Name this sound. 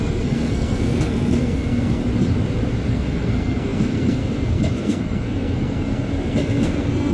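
commuter train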